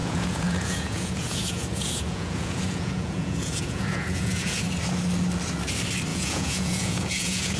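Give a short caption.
Hands crumbling and rubbing chunks of dry grey cement, with gritty crackling and dust trickling, over a steady low hum.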